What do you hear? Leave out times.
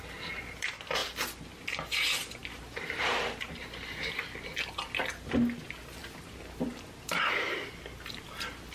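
Close-miked eating of cheesy stuffed deep-dish pizza: wet chewing, lip smacks and mouth clicks, in irregular bursts.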